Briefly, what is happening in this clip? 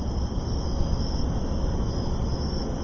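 Crickets and other insects calling.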